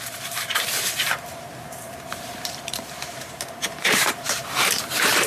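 Paper and cardboard packaging rustling and crinkling as a gift box is opened by hand, with louder rustles about three and a half seconds in and again near the end.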